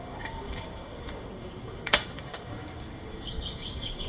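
Birds calling: a low rising coo at the start and a rapid high twittering near the end, with one sharp click about two seconds in.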